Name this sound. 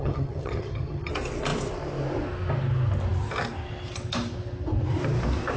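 floor jack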